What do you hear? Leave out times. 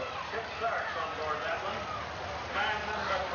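Demolition derby cars' engines running under the overlapping chatter of a crowd.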